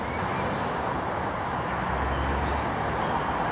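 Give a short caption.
Small birds chirping and calling over a steady background hiss.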